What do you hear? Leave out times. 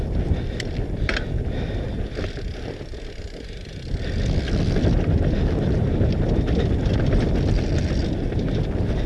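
Wind buffeting an onboard camera's microphone over the rumble of a Mondraker Panzer fat bike's wide tyres rolling on a gravel dirt track.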